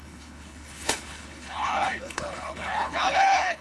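A baseball bat hitting a pitched ball: one sharp crack about a second in, sending up a fly ball. Players then shout loudly as it goes up.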